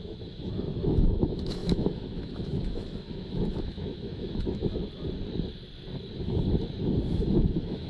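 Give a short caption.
Night insects chirring in a steady high-pitched drone, over which come irregular low rustling and bumping surges as the person moves through the ditch vegetation and handles the camera and crab bag.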